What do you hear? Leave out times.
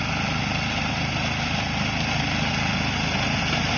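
Small engine of a walk-behind crop reaper running steadily under load as it cuts standing paddy.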